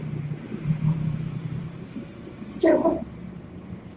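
A single short, high-pitched vocal call about three seconds in, meow-like in character.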